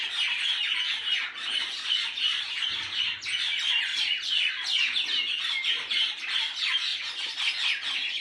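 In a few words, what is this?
birds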